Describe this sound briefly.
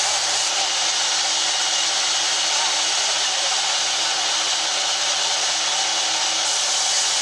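Band saw mill running and its blade cutting lengthwise through a wooden plank as the plank is fed past by hand: a steady, unbroken sawing noise.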